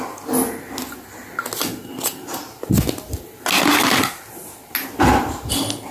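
Plastic lipstick tubes being handled: the cases click and knock against one another, with louder knocks around the middle and a sharp click near the end.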